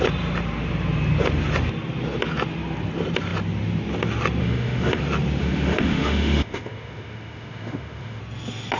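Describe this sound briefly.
A steel kitchen knife slicing tomatoes on a wet wooden cutting board.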